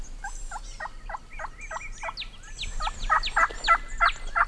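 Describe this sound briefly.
Wild turkeys calling: several rapid series of evenly spaced notes, gobbling from toms.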